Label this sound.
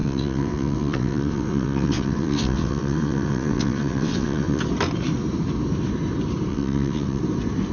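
utensils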